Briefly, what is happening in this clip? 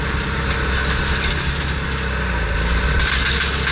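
Crawler dozer's diesel engine running steadily, heard from inside the cab.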